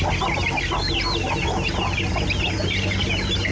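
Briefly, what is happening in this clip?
Young Aseel and Erode chicks peeping while they feed: a dense, continuous chorus of short falling chirps from many birds at once.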